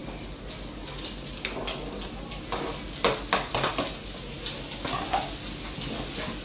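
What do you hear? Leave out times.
Liver and onions frying in a pan: a steady sizzle with crackles.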